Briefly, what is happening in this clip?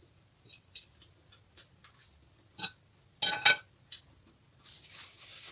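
Metal cutlery clicking and clinking against a plate and dishes in scattered single taps while eating.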